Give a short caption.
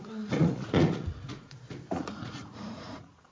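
Handling noise: fabric rustling and rubbing against the camera's microphone, with a few soft knocks.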